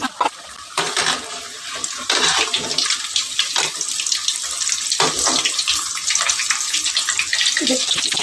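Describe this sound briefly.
Elephant foot yam slices deep-frying in hot oil in an aluminium kadai.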